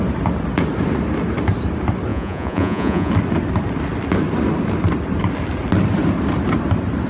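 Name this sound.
fireworks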